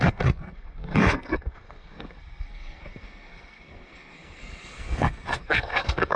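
Sea surge washing into a rocky shoreline tide pool, with clusters of sharp knocks close to the microphone near the start and again over the last two seconds.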